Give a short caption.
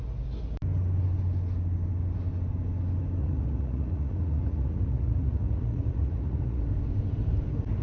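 Steady low rumble of a car driving on a highway, heard from inside the cabin: tyre and engine noise.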